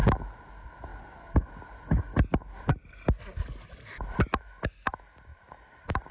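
Swimming-pool water heard with the camera underwater: a muffled watery rush broken by about a dozen sharp, irregular knocks and pops as a child swims and splashes.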